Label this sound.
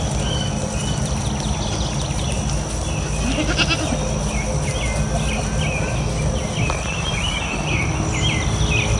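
goat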